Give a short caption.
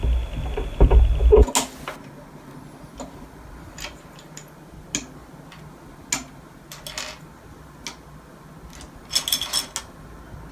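Plastic LEGO pieces clicking and rattling as they are picked from a loose pile and pressed together on a table.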